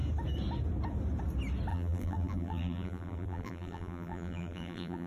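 Common moorhens calling: a steady series of short notes, about three a second, with higher peeps over them from the family of adults and small chicks.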